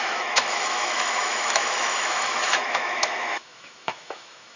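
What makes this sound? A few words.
videocassette recorder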